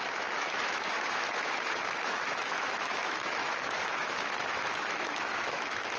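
Concert audience applauding steadily: many people clapping at once in a large hall.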